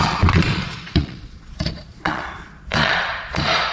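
A hammer rapping on a stuck part of an old Poulan chainsaw while it is pried, to shock it loose: about eight sharp, irregularly spaced knocks, some with a short ring.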